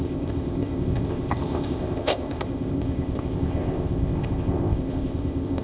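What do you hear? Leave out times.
Steady engine and tyre rumble heard from inside a moving vehicle's cabin, with scattered light ticks.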